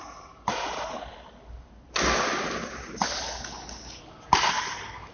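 Badminton rackets striking a shuttlecock in a doubles rally: five sharp hits, roughly a second apart, each with a long echo tail in a large hall.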